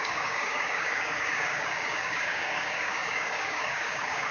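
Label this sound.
rain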